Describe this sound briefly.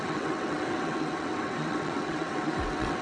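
Shark upright vacuum cleaner running, a steady, even motor noise with a faint high whine.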